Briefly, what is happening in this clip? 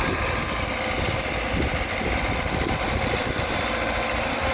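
Diesel engine of a Cat 312 hydraulic excavator running steadily under load while digging and loading a dump truck, a constant engine drone with an irregular low rumble of wind on the microphone.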